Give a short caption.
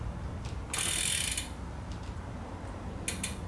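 Road bike's rear freewheel ticking.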